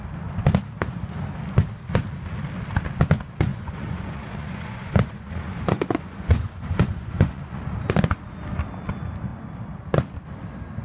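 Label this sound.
fireworks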